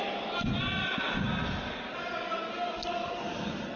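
Boxing-hall ambience: voices calling out from around the ring, with a few dull thuds from the boxers in the ring about half a second to a second in and a sharp click near the end.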